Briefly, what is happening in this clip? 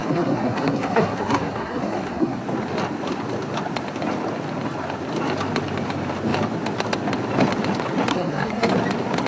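Open safari vehicle driving along a rough dirt track: steady engine and road noise, with many small rattles and knocks from the bumpy ride.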